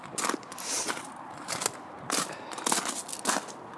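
Footsteps crunching on loose gravel, an uneven walking pace of about two steps a second.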